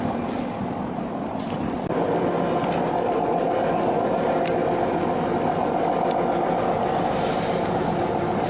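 A steady engine drone with several held tones sets in about two seconds in and runs on, over a hiss of wind noise. A few faint clicks sound within it.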